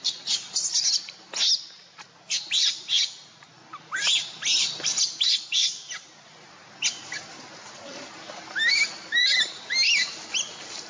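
Newborn monkey crying in a quick series of short, high-pitched squeaks, with a few rising-and-falling squeals near the end.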